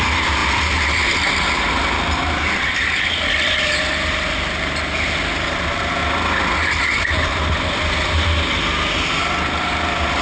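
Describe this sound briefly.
Go-kart running at speed, its motor note rising and falling again and again as it accelerates and slows through the corners, with wind buffeting and rumbling on the mic.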